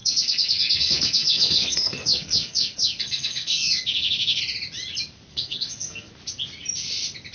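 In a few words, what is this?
sparrowhawk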